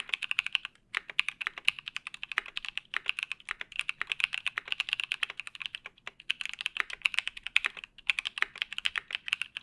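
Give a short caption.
Continuous typing on a Volcano660 mechanical keyboard fitted with lubed Paco switches in a brass plate, ePBT Kuro Shiro PBT keycaps and no sound dampening: a dense run of crisp keystroke clacks with a few short pauses.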